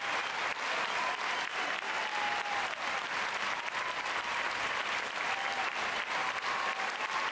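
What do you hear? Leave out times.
Audience applauding steadily, with many hands clapping and a few voices calling out over it.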